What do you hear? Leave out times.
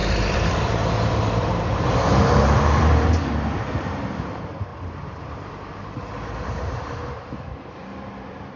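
Classic diesel buses running and pulling away.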